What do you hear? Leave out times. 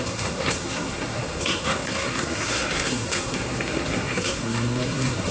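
A person eating peeled shrimp and rice by hand: faint close-up chewing and wet mouth sounds with small scattered clicks.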